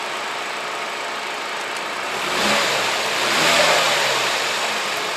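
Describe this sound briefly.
2018 Haval H2's 1.5-litre turbocharged four-cylinder petrol engine idling with the hood open and being revved in blips.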